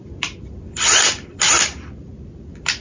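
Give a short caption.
DeWalt 20V XR cordless hammer drill run unloaded in short trigger pulls: about eight bursts of motor whir, some only a blip, the last one the longest.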